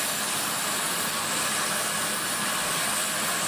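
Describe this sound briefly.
Marine One, a Sikorsky VH-3 Sea King helicopter, hovering and lifting off close by: loud, dense rotor and turbine noise.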